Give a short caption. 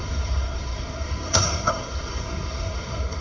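Sharp clicks of busbars being fitted onto the terminal studs of a Ford C-Max lithium cell bank.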